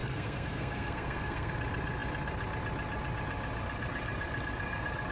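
A vehicle engine idling: a steady low rumble with a faint, even whine above it.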